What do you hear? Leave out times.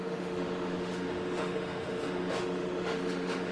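Steady droning hum of a motor or appliance, made of several constant tones, with a few faint ticks scattered through it.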